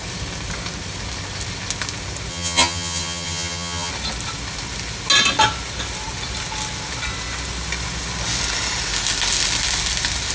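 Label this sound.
frying pan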